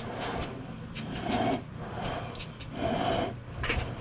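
Foam sponge applicator rubbing PanPastel into paper to blend it: a run of faint scrubbing strokes, about one or two a second.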